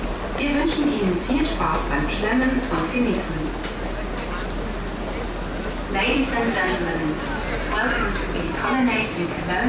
cologne, main station, international announcements - cologne, hauptbahnhof, internationale durchsagen
international announcements at cologne main station
soundmap nrw - topographic field recordings - social ambiences
25 April 2008